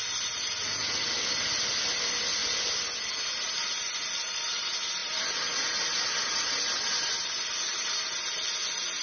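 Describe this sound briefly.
Large vertical band saw ripping lengthwise through a thick block of koroi wood: a steady cutting hiss with a high whine on top that holds at one level throughout.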